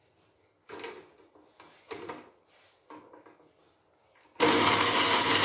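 A few knocks as the steel jar is set on a Bajaj mixer grinder's base, then the mixer grinder runs loudly for about a second, dry-grinding garlic and ginger with no water added, and cuts off suddenly.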